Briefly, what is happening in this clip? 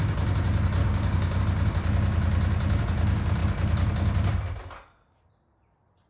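Ducati 916's V-twin engine idling steadily.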